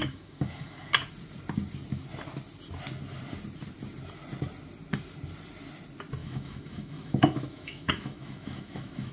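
Kitchen utensils and dishes being handled: about six sharp, irregular clicks and knocks over a faint background, the loudest about seven seconds in.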